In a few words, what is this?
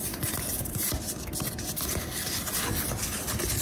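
trading cards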